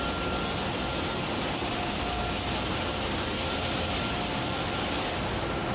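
Industrial glass-washing machine running: a steady mechanical rumble with a constant thin whine and a hiss over it that drops away near the end.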